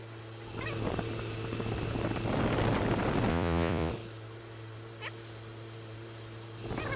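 Pickup truck engine idling with a steady hum, with a loud rushing noise when heard close to its open oil filler, which is uncapped while the oil treatment goes in. A few short high chirps come and go.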